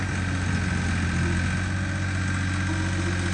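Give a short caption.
Vehicle engine running steadily at idle, its pitch shifting a few times as the engine speed changes.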